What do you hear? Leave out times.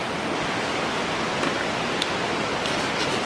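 Fixed-blade knife scraping and shaving a stick of firewood in quick repeated strokes.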